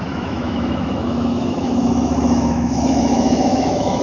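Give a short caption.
Motor vehicle noise: a steady engine hum.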